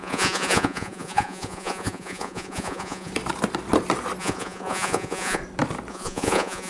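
Cardboard packaging of a processor retail box being opened and handled: a run of irregular rustles, scrapes and light knocks of card against card.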